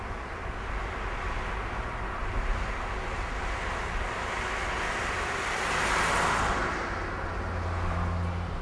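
Outdoor traffic noise: a steady low rumble, with a vehicle passing by that swells loudest about five and a half to six and a half seconds in and then fades.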